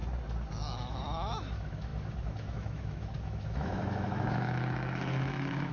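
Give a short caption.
Classic Dodge Charger's engine running with a deep, steady rumble as the car pulls away.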